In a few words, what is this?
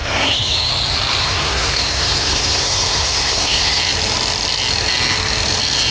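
angle grinder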